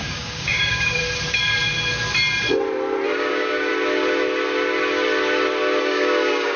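Rumble of a passing train, then the chime steam whistle of Santa Fe #3415, a 1919 Baldwin 4-6-2 Pacific, blowing. A long chord of several notes starts suddenly about two and a half seconds in and breaks off about six and a half seconds in. A second blast starts near the end.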